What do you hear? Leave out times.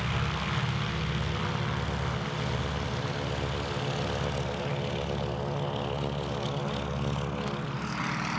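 Piston engines of vintage propeller aircraft running at taxi power.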